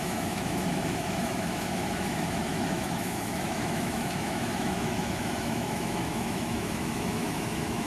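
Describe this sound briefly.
Sock boarding and steaming machine (HELIOT Socksteam-MIDI) running steadily, with short hisses now and then.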